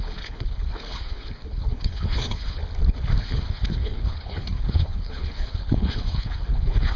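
Wind buffeting the microphone in a low, uneven rumble, over water splashing and slapping against the hull of a Sunfish sailing dinghy moving under sail through a chop.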